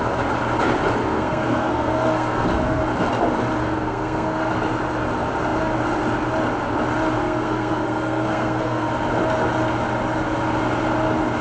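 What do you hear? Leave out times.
John Deere backhoe loader's diesel engine running steadily.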